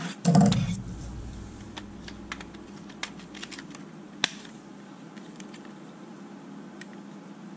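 Light plastic clicks and rattles from handling a car instrument cluster and its circuit board, with a heavier knock about half a second in as it is set down or picked up. Scattered small clicks follow over a low steady hum.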